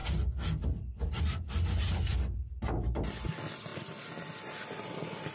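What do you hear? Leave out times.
Hand tool scraping and chipping hardened pour foam out of an aluminum jon boat's bench.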